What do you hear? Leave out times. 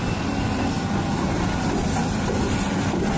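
Small electric motor and plastic gears of a radio-controlled toy dump truck running steadily, a faint wavering whine over a steady low rumble, with a few light knocks.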